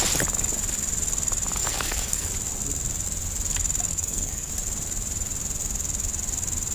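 Swamp insects calling in one steady, faint, high-pitched note, with a few faint clicks about two seconds in.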